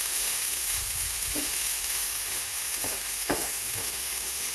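Vegetables sizzling as they sauté in a non-stick frying pan while a spatula stirs them, with a few knocks of the spatula against the pan, the loudest about three and a half seconds in.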